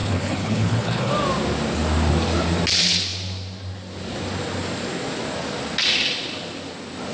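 Two sharp cracks about three seconds apart from a walking cane being struck during a tai chi cane form, each ringing briefly in the hall, with a low rumble before the first.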